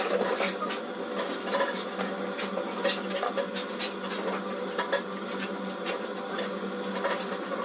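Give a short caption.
Grooming scissors snipping through a rabbit's fur, a run of short, irregular clicks, over a steady background hum.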